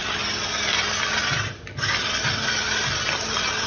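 Salt grinder grinding salt: a steady gritty rasp that breaks off briefly about halfway through, then starts again.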